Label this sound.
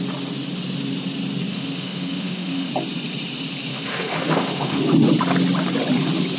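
paddle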